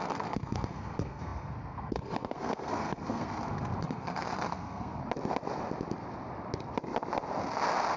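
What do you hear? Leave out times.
Consumer firework cake firing a fast barrage of launch thumps and star bursts over constant crackling.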